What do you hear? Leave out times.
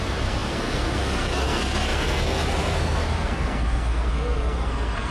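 Street traffic.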